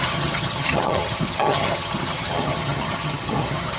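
Diced carrots and chicken sizzling as they fry in a metal wok, a steady hiss, with a wooden spatula stirring and knocking against the pan a few times.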